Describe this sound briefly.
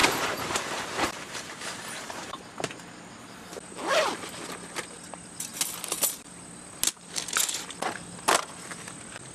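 Intermittent clicks, knocks and clatter of things being handled, over a steady high insect trill.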